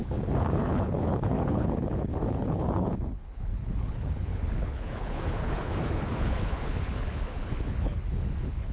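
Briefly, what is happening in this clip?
Sea waves breaking and washing over shoreline rocks, heavy wind buffeting the microphone. Surges of surf come several times.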